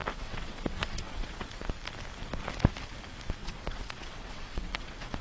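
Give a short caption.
Rain ambience.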